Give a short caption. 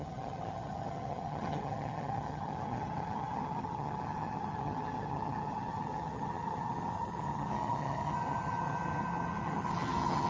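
Kawasaki C151 metro train's traction motors whining and rising in pitch as the train gathers speed, heard inside the carriage in the tunnel.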